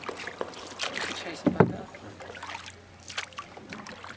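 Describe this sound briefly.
A small rowboat being rowed with a wooden oar: irregular knocks and water sounds from the strokes.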